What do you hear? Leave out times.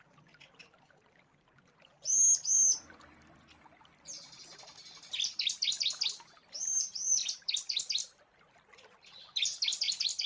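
Female bar-winged prinia (ciblek) calling, the call used to lure males: short bursts of rapid, high chirps separated by brief pauses.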